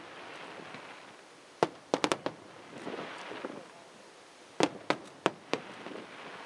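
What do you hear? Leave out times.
Fireworks display.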